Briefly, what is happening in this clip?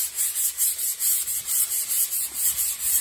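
Hand sanding block rubbing dried joint compound on a drywall inside-corner joint, quick back-and-forth scraping strokes with a hissy, rasping sound.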